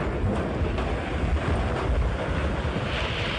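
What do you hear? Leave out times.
Landslide rumble: rock and debris crashing down a mountainside in a steady, dense roar with scattered cracks.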